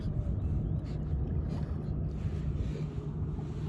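Low, steady rumble of wind on the microphone, with water lapping against the paddle board.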